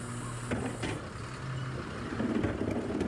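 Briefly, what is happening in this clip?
Diesel garbage truck idling at the curb while its hydraulic cart tipper lifts a wheeled trash cart and shakes it out, with a run of knocks and bangs as the cart is emptied.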